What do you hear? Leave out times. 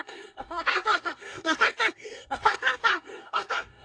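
A woman laughing in a long run of short, quick, pitched pulses.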